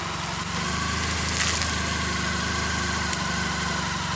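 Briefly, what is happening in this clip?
Honda Crosstourer 1200's V4 engine running steadily, ticking over at idle.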